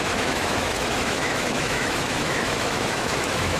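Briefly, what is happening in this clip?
Steady rain falling onto floodwater: an even hiss with a few faint patters.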